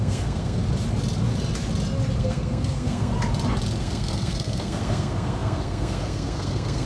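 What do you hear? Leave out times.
Steady low rumble inside a KA Argo Cheribon economy passenger coach standing at a station, with faint passenger voices and a few light clicks.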